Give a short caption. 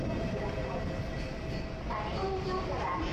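Shinkansen platform noise: a standing N700S train's steady hum under voices on the platform.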